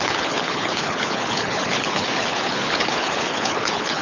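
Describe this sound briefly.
Steady rain falling, a dense hiss with many individual drops ticking sharply on a hard surface.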